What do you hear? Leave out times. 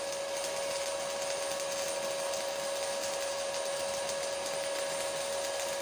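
Stick (MMA) welding arc from an LB-52U 2.6 mm basic-coated electrode on an S-Pro 200 inverter welder: a steady crackling hiss with a constant whine under it. The arc burns evenly without breaking off.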